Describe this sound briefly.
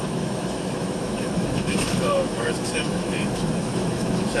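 Steady road and engine noise heard from inside a moving car's cabin: a continuous low drone with tyre noise that holds level.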